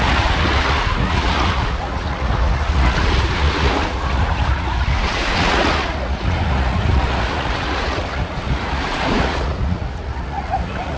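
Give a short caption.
Small sea waves breaking and washing up on a sandy shore.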